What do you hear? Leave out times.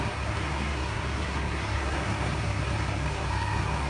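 John Deere 400 garden tractor's engine running steadily while the front loader and grapple are worked.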